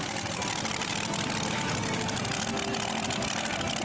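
Mega truck engine running at idle, steady and loud.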